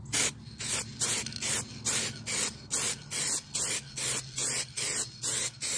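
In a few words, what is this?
spray can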